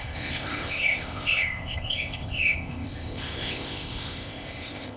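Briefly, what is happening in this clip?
Aerosol can of rust neutralizer spraying onto bare rusty sheet metal.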